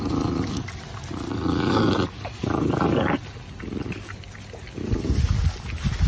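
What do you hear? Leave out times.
Puppies growling as they feed on a raw whole chicken, food-guarding growls against one another. A run of short growls.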